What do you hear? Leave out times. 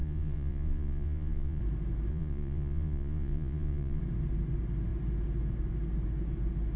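A car driving at a steady speed: a loud, even, low rumble with no rise or fall in pitch.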